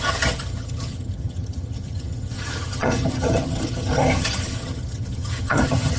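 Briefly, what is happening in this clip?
A kitchen knife cutting through a stack of crisp roasted laver sheets on a wooden cutting board: dry crackling in irregular spells.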